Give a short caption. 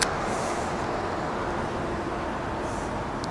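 Steady outdoor background noise.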